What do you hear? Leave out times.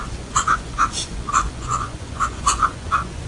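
Pen writing on paper.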